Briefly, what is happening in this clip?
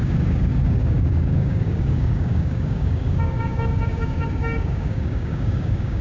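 City street traffic: a steady rumble of passing vehicles.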